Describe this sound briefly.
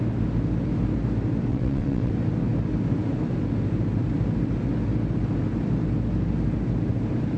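Avro Shackleton Mk3's Rolls-Royce Griffon V12 piston engines running steadily on a ground run, turning their contra-rotating propellers.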